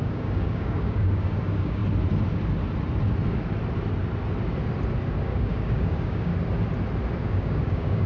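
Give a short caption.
Steady road and engine noise heard inside a vehicle cruising on a highway, mostly a deep rumble.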